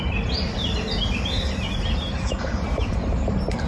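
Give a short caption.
Birds chirping faintly in short, quick notes over a steady low background rumble.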